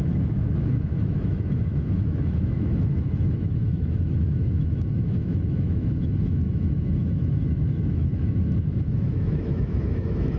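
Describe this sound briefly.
Cabin noise of a Boeing 737-800 at takeoff and climb-out, heard at a window seat over the wing: a loud, steady, deep rumble of its CFM56-7B engines at takeoff thrust with rushing airflow, and a faint high whine.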